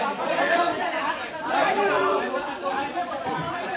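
Overlapping chatter of a group of men talking over one another.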